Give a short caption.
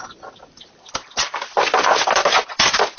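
Gouge cutting chips out of a beech block: short crunching, scraping cuts with long quiet gaps. A few single clicks come early.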